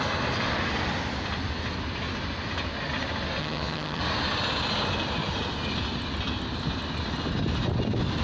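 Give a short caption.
TGV high-speed train passing at speed.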